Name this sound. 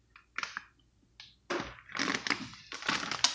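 rustling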